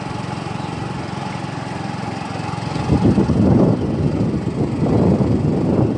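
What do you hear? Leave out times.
A motorbike's small engine running while it is ridden, with wind buffeting the microphone.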